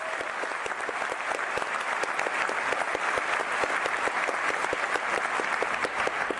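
Audience applause, a dense steady clapping that swells a little and then cuts off suddenly near the end.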